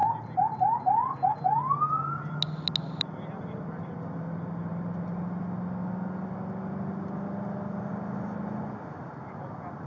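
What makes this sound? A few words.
police siren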